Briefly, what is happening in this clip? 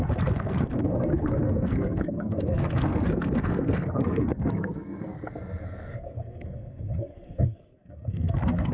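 Scuba regulator breathing heard underwater.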